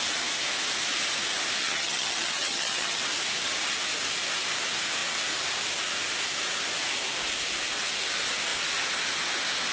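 Waterfall cascading down a steep rock face: a steady, even rush of falling water.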